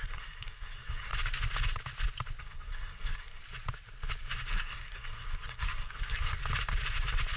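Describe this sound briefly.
Mountain bike riding fast down a dirt singletrack: the tyres run over dirt and leaves and the bike rattles with many sharp, irregular knocks over bumps, over a steady heavy low rumble of wind on the microphone.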